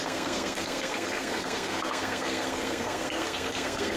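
Stuffed chandrakala pastries deep-frying in a steel kadhai on medium-low heat: a steady gentle sizzle with scattered small pops and crackles.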